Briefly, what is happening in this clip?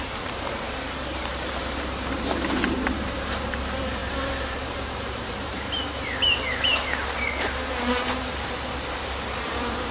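Honey bees buzzing around a backyard hive.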